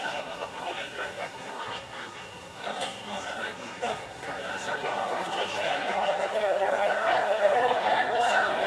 Dalyan Belediyesi, Dalyan/Ortaca/Muğla Province, Turkey - Call to Prayer heard from the market
Call to Prayer heard from the market.
(Recorded w/ AT BP4025 on SD 633)